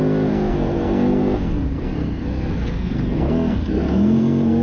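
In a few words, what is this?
motorcycle engine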